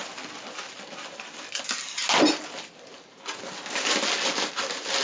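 Cellophane wrapping crinkling and rustling as it is pulled off by hand, in uneven bursts, with the loudest about two and a half seconds in and a longer stretch near the end.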